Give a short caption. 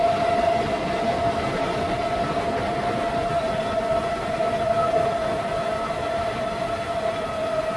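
7-inch FPV quadcopter's brushless motors and propellers whining in flight, a steady droning tone over rushing air noise.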